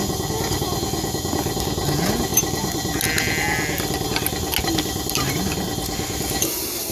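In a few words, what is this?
spoon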